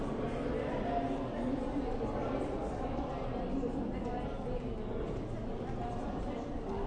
Quartier des Bruyères, Ottignies-Louvain-la-Neuve, Belgique - Corridor discussions
In the wide hall of the criminology school, people are discussing.